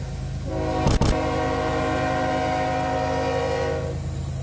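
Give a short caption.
CSX ES44AH diesel locomotive sounding its horn in a steady multi-tone chord as it passes.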